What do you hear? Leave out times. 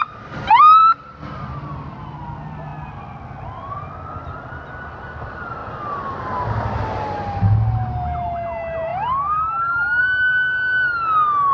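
Police car sirens sounding as the cruisers pass, mostly a slow rising-and-falling wail.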